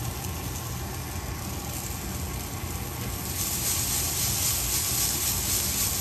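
Green beans and onions sizzling as they fry in a pan, over a steady low rumble. The sizzle grows louder about three and a half seconds in.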